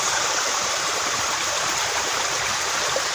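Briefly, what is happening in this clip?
Creek water running steadily, an even rushing sound, the stream flowing full after heavy rain.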